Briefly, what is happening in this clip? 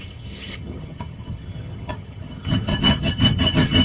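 Bench band saw cutting wooden knife-handle blocks.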